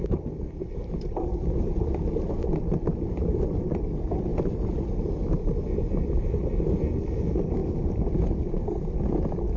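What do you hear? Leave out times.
Cyclocross bike ridden fast over bumpy grass: steady wind buffeting the microphone and tyre rumble, with frequent short rattles and knocks from the bike jolting over the ground.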